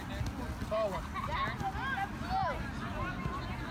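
Indistinct children's voices calling out in short, high-pitched bursts, with a steady low rumble underneath.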